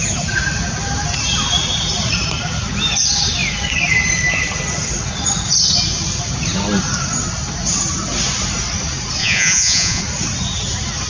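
Short, high-pitched chirping animal calls, several falling sharply in pitch, the loudest about two and a half, five and a half and nine and a half seconds in, over a steady low background noise.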